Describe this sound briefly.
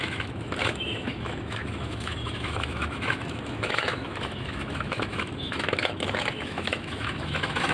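Slate pencils being handled out of their paper packets: irregular sharp clicks and snaps as the chalky sticks knock, break and drop onto a pile in a stainless steel bowl, mixed with crackly paper rustling.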